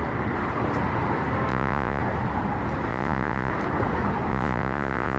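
Steady hiss of road traffic on the highway bridge alongside, with a few faint clicks.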